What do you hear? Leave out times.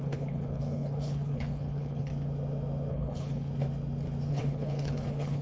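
Cardboard box and brown paper packing being handled and rummaged through, with scattered sharp crinkles and taps, over a steady low machine hum.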